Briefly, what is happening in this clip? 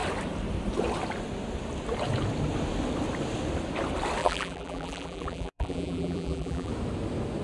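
Steady wash of ocean surf on a rocky shore, with wind on the microphone.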